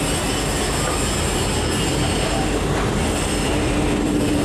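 Steady mechanical background noise: a low rumble and hiss with a faint droning tone that fades in and out.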